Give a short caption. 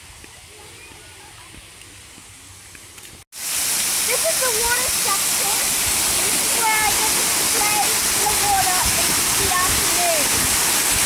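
Water park play tower spraying and pouring water.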